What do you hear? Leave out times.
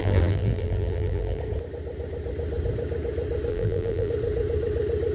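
Homemade ultralight aircraft's motorcycle engine just after starting, spinning the front-mounted two-blade propeller.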